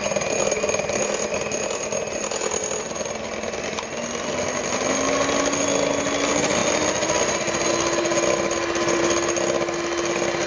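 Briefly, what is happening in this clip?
Electric hand mixer running with its beaters whipping eggs, sugar and emulsifier in a glass bowl for a sponge-cake batter.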